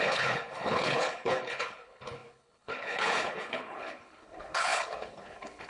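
Hard objects, tools and parts, clattering and clinking as they are handled, in several bouts with short pauses between them.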